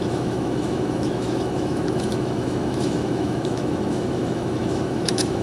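Steady low hum of a workshop, with a few faint light clicks as the plastic fuel-line fitting jig is handled and unscrewed.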